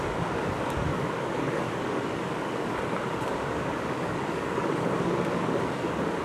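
Steady rushing background noise at an even level, with a few faint ticks.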